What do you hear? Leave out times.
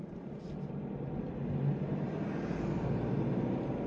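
Inside the cabin of a Mazda2 (Demio) with a 1.5 litre diesel engine while it is driven on the road: a steady rumble of engine and tyre noise.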